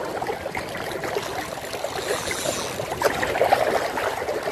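Sea water lapping and trickling against the shore in small ripples, a steady, even wash with a faint click a little after three seconds.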